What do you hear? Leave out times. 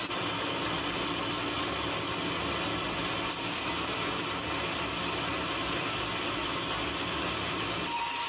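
Band sawmill running and cutting a teak log, a steady mechanical noise throughout.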